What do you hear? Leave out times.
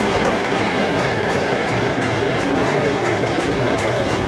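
BR Class 33 'Crompton' diesel locomotive, with its Sulzer eight-cylinder engine, passing with its train.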